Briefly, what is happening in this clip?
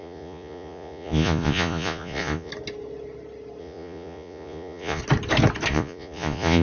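Caterpillar 259D3 compact track loader's diesel engine running at high revs, heard from the cab as a steady whine.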